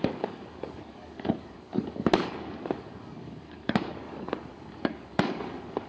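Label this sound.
fireworks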